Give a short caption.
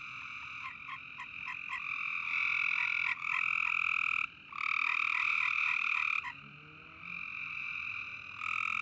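Many frogs calling at once: a loud chorus of overlapping rapid trills.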